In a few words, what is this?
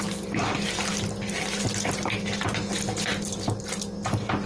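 hand mixing food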